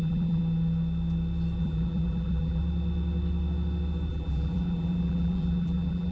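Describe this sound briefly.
Cabin noise inside an Airbus A320-family jet airliner on the ground: a loud, steady drone of engine and air-system hum made of several steady tones, one of which slowly rises in pitch.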